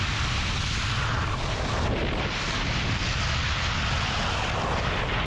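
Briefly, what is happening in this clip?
Wind rushing and buffeting over the microphone on a fast downhill ski run, with the hiss of skis sliding over snow rising and falling through the turns.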